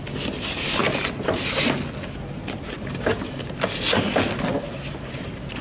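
Fabric car seat cover rustling and rubbing as it is worked down over the plastic headrest shell of a Graco Extend2Fit car seat, with a scatter of light clicks and knocks from handling the seat.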